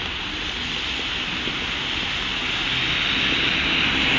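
Class 50 diesel locomotive 50008 Thunderer approaching at the head of a train, its engine growing steadily louder over a steady hiss of rain.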